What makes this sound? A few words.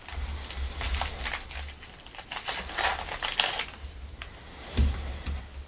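foil packet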